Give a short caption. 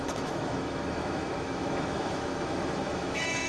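Steady running noise of a train moving along the track, heard from on board.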